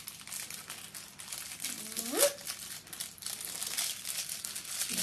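Clear plastic wrapper crinkling and crackling in a child's hands as a small mochi squishy toy is unwrapped. A brief rising voice sound from the child comes about two seconds in.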